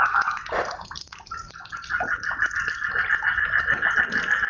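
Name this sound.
rain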